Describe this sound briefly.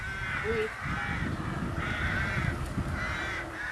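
Crows cawing repeatedly in several short bouts, over a steady low rumble.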